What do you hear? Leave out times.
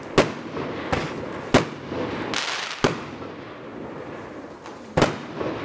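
A 25-shot firework cake (SRPYRO Monster Race) firing.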